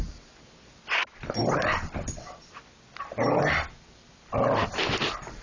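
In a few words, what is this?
dog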